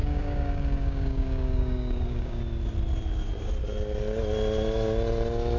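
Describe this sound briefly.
Motorcycle engine running under way, heard from on board: its pitch climbs slowly and drops back at several gear changes.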